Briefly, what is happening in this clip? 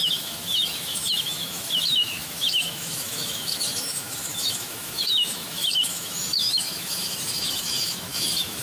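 Small birds chirping.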